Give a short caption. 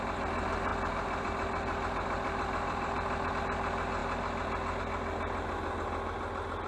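Atlas 1602 wheeled excavator's diesel engine running steadily.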